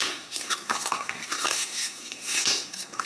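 Bone folder rubbed along the score lines of a sheet of cardstock, a series of short, irregular scraping strokes, burnishing the folds crisp.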